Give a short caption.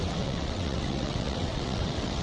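Storm wind and heavy driving rain as a loud, even rush of noise, with wind buffeting the microphone.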